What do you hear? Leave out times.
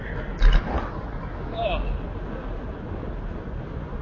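Wind buffeting the microphone of a handlebar-mounted action camera on a moving bicycle, a steady rushing noise with a few sharp knocks.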